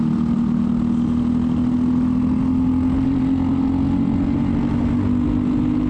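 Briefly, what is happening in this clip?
Briggs & Stratton LO206 single-cylinder four-stroke kart engine running hard under racing load, heard from on board the kart.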